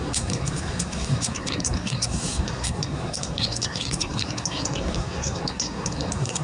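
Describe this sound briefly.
A cat chewing a piece of steak: faint, irregular wet clicks and smacks of its jaws and tongue.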